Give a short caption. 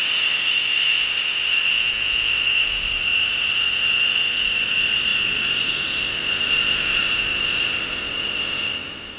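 Jet engines of a Lockheed F-117 Nighthawk, two General Electric F404 turbofans, whining steadily at taxi power.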